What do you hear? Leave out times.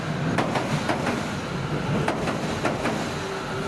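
Electric commuter train crossing a steel girder railway bridge.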